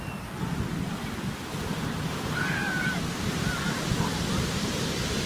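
Surf breaking and washing up the beach: a steady rush of waves and churning foam that grows louder about two seconds in.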